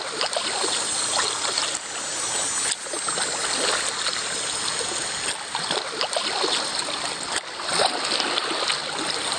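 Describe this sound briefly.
Paddling a whitewater kayak: water splashing and trickling off the paddle blades and along the hull as it moves through calm water.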